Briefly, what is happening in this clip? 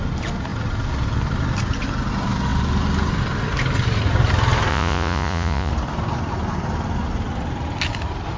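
Road traffic.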